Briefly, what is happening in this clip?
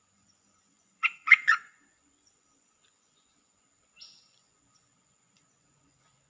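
Bulbul calling.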